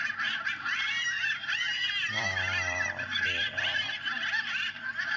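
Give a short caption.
Many birds calling at once.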